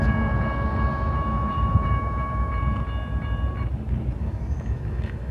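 Tail of a BNSF double-stack intermodal freight train, its GE ES44AC rear locomotive running, rumbling away and slowly fading. A grade-crossing warning bell rings with steady tones and stops suddenly about three and a half seconds in, as the train clears the crossing.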